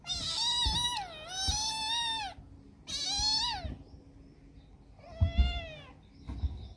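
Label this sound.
kitten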